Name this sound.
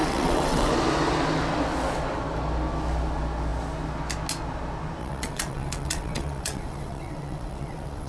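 keypad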